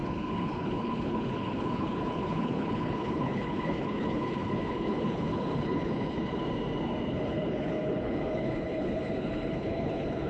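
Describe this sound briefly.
New York City subway train pulling out of the station.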